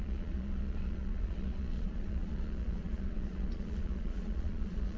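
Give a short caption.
Steady low room hum with a constant faint tone, the background drone of a hotel room.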